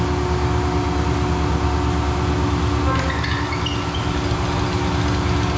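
A Bosch diesel injection pump test bench running steadily and driving a six-cylinder inline injection pump through a delivery test, with a fast, even pulsing and several steady hums.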